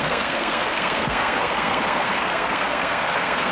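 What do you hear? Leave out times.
Shallow, fast river rushing over rocks: a steady wash of running water.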